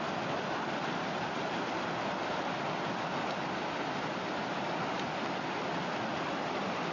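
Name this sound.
stream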